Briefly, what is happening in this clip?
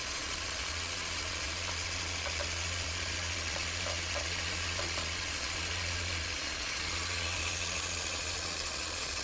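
Ford Taurus engine idling with a vacuum leak at a cracked PCV hose, which is being held shut with duct tape. The idle is not quite steady.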